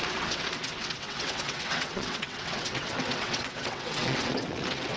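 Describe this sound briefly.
Hailstorm: a dense, continuous clatter of hailstones and rain striking pavement and surfaces.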